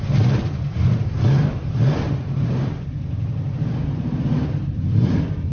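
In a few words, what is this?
car engine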